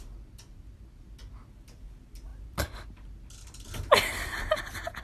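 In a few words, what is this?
cat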